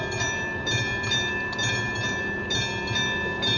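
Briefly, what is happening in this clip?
Class 744 diesel locomotive hauling a freight train, approaching from a distance.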